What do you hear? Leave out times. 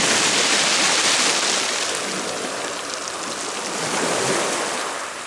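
Choppy sea washing onto a shore.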